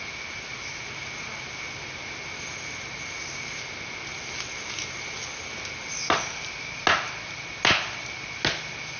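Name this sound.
wood knocks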